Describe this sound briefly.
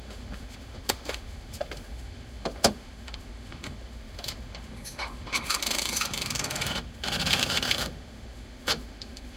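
Scattered metallic clicks and rattles as a boat trailer's winch strap and bow hook are handled.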